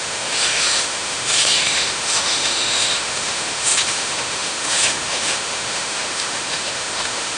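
Close-up eating sounds: crisp rustling and biting as a leaf-wrapped piece of smoked tuna is handled and eaten, then chewing, with a few light clicks near the end.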